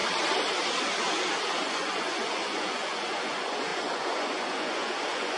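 Sea surf washing and breaking against shoreline rocks: a steady rush with no let-up.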